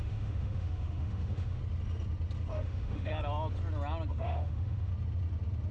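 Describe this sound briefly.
Honda Talon side-by-side's parallel-twin engine running at low speed.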